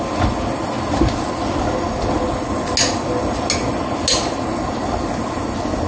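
Wooden chopsticks knocking three times against a stainless steel pot about halfway through, sharp clicks over a low steady hiss of greens stirring in hot blanching water.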